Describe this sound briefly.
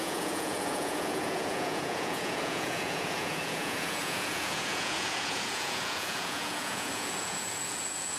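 Freight train led by two MLW diesel locomotives approaching and passing.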